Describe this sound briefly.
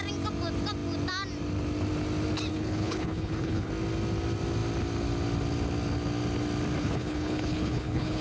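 A vehicle engine running under way with road and wind noise.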